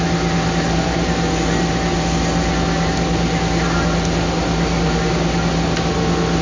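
Romi C420 CNC lathe running with its three-jaw chuck spindle turning slowly, a steady machine hum with a constant low tone and a fainter higher one.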